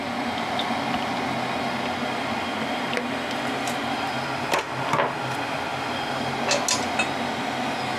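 Steady hum of a running kitchen appliance under a wok being heated, with a few light knocks and clinks as the oil bottle and the wok are handled.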